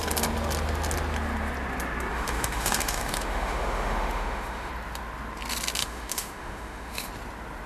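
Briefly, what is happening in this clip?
A plastic snack wrapper crinkling as it is handled close to the microphone, in a few short bursts of crackling, over a steady low hum.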